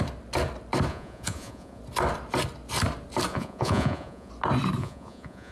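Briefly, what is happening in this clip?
Kitchen knife chopping fresh vegetables on a wooden cutting board.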